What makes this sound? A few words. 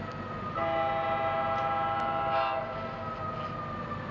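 train horn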